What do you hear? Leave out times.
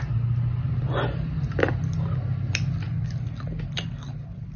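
A person biting and chewing dry lumps of Multani mitti (fuller's earth clay) close to the microphone, giving sharp, irregular crunches.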